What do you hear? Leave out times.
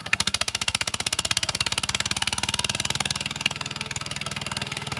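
Single-cylinder diesel engine of a Kubota two-wheel walking tractor running steadily, its pitch shifting a few times as the throttle or load changes.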